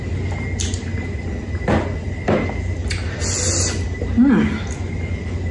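Close-miked eating of crisp unripe Indian mango: a few sharp crunches and mouth noises, then a short hummed 'mm' near the end, over a steady low hum.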